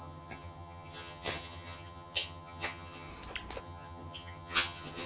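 Eating sounds: a few scattered crisp crunches and clicks from chewing crunchy kimchi and chopsticks tapping dishes.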